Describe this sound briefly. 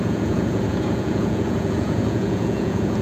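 Coach bus's diesel engine idling, heard inside the passenger cabin as a steady low hum.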